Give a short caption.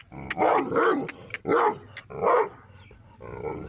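Gull Dong barking.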